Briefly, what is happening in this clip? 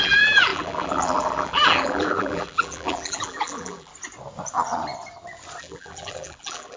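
Spotted hyenas and African wild dogs calling during a clash.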